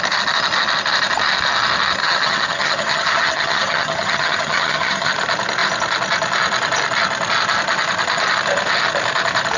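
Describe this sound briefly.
Wilesco D40 toy steam tractor running under steam: its small steam engine, gears and drive chain make a fast, steady rattling clatter over a hiss.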